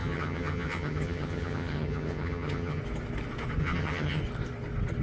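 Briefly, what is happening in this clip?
A dog panting steadily with its mouth open.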